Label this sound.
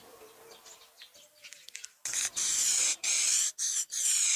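spray can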